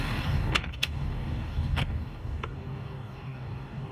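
Twin MerCruiser 5.0L fuel-injected V8 inboards idling with a steady low rumble. Over it come four sharp clicks in the first three seconds as a stainless latch on a fiberglass hatch is worked.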